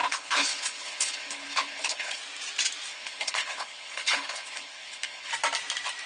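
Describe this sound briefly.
Stiff translucent plastic sheets being handled, flexed and set down on a wooden workbench: irregular clicks, crackles and rustles, over a faint steady hum.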